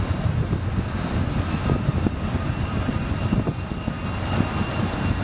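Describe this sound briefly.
Ultra Heavy-Lift Amphibious Connector prototype driving up the beach on its flotation-pad tracks. Its engine runs with a rough, steady low rumble and a thin high whine.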